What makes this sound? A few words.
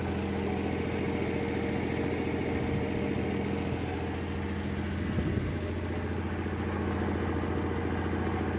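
brick machine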